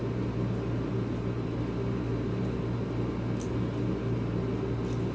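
Steady mechanical hum of an electric appliance motor running in the room, with a few faint clicks from hand-eating at the table.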